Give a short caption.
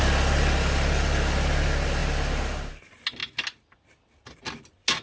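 Compact diesel tractor engine running steadily.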